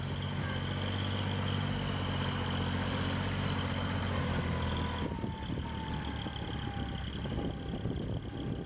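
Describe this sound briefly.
2005 Kubota L39 tractor's three-cylinder diesel engine running as the tractor moves, its note shifting up and down, with a steady high whine over most of it.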